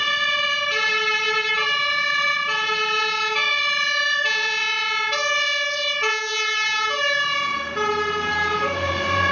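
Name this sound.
siren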